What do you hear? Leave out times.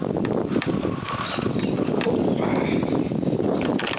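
Fishing reel being wound in while playing a hooked carp: a dense, steady run of clicks and rustling.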